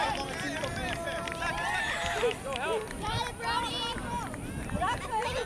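Several voices shouting and calling at once across an outdoor soccer field, overlapping and unclear, from players and sideline spectators during play.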